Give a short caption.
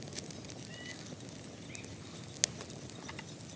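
Small open wood fire crackling with scattered sharp pops, with faint small-bird chirps in the background.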